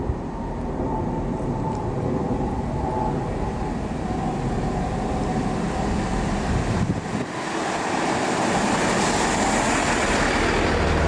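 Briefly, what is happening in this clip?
Great Western Railway Networker Turbo diesel multiple unit approaching and drawing into the platform, its diesel engines running.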